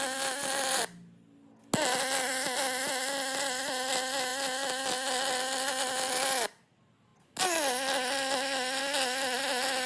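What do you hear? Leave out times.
MIG welder arc running on aluminium.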